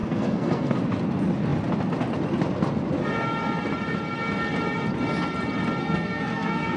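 Miniature railway cars rolling along the track with a steady rumble of wheels on rail. About two and a half seconds in, a train horn starts and holds one long steady chord for about four seconds.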